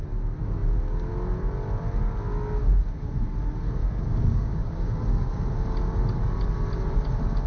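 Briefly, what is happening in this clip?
2019 BMW X1 accelerating hard from a standstill to about 190 km/h, heard from inside the cabin.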